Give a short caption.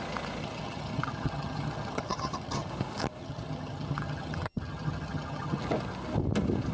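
Steady motor-vehicle noise.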